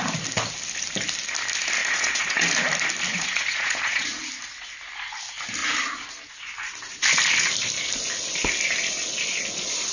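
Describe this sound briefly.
Eggplant strips frying in a wok of hot oil, a steady sizzle broken by scrapes and clicks of a wire strainer against the wok as the strips are lifted out.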